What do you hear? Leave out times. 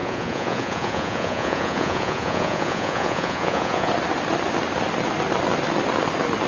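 Steady rain falling on a corrugated metal roof and the wet ground, growing slightly louder over the stretch.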